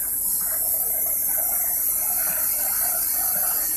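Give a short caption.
Oxy-fuel cutting torch cutting through a steel plate.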